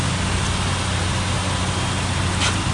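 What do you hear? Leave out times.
A steady low hum under a handful of short, sharp metallic clicks and taps, spread out, from handling the Acura RDX's front brake caliper as it is seated loosely on its bracket.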